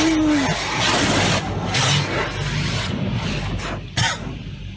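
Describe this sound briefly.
Car being hand-washed, heard from inside the car.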